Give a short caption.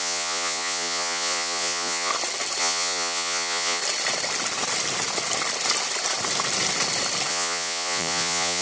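Small wood fire steadily hissing and crackling with many fine pops as moist pieces of banana core roast over it.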